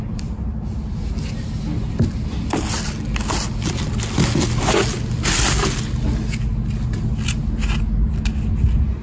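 Clear plastic packing wrap crinkling and a cardboard box rustling while a boxed battery is unpacked by hand, with a few sharp knocks and clicks in the middle of the stretch, over a steady low background rumble.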